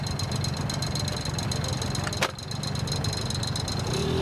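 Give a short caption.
Honda Motocompo's 49cc two-stroke engine running just after being kick-started, with a rapid buzzing beat.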